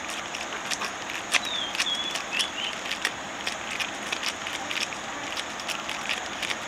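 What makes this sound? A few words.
insects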